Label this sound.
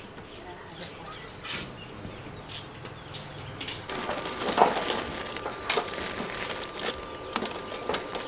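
charcoal grill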